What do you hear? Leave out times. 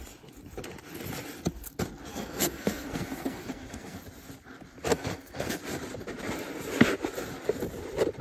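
Dry leaves and grass rustling and crackling unevenly as a ginger tabby cat rolls and paws about on the ground, with scattered sharp clicks and scrapes.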